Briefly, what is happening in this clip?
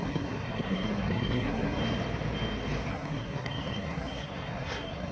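Distant freight train being shunted.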